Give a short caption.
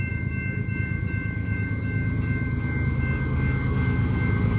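Level-crossing warning bell ringing over an approaching diesel freight train.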